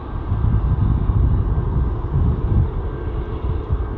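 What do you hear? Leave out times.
Jet engines of a Boeing 737-8 MAX (CFM LEAP-1B turbofans) running at low power as the airliner taxis after landing, heard from afar: a steady, uneven low rumble with a faint high whine.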